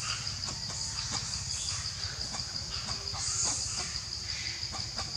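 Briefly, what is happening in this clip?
Insects keeping up one steady high-pitched drone.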